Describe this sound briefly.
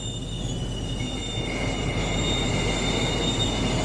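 Double-head 130 W laser cutter at work: the moving heads' drive gives short, high whining tones that start, stop and change pitch, over a steady hiss.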